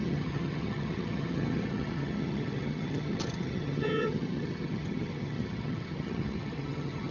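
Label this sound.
car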